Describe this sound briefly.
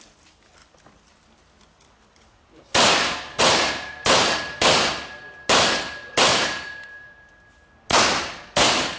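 Pistol fired in rapid practical-shooting strings.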